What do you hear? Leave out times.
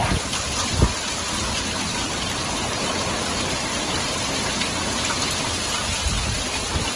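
Heavy wind-driven rain pouring down in a steady hiss.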